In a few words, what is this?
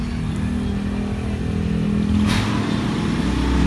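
vehicle engine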